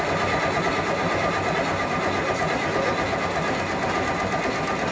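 Scania V8 diesel engine running steadily.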